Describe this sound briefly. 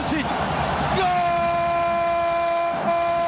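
A radio football commentator's long drawn-out goal cry, sung out on held notes with a short break for breath.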